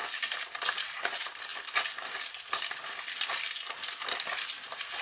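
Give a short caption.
Hand-cranked drum of a 1994 TYCO Doctor Dreadful Ice Scream Machine turning, with ice and rock salt rattling and grinding inside: a loud, continuous crackling clatter of many small clicks. The chilled drum is being turned to freeze the ice cream mixture onto it in layers.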